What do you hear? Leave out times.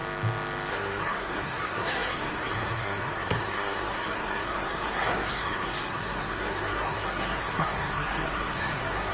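Steady electrical hum made of several fixed tones, with a few faint clicks.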